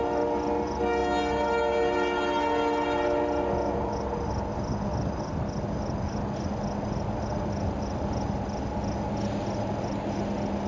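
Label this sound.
locomotive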